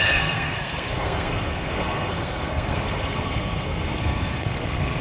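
Pipe welding turning roll running: a steady high-pitched whine over an even mechanical running noise. The whine comes in about a second in and holds steady.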